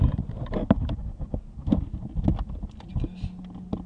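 Camera handling noise: irregular soft knocks and rustling as the camera is moved around against fabric, with a faint steady low hum near the end.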